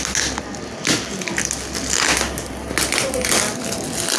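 Plastic film and packing tape on a parcel crinkling and rustling as the wrapping is cut with scissors and pulled at by hand, in bursts about once a second.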